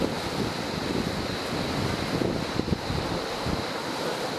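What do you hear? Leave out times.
Mediterranean surf breaking and washing over a rocky shore.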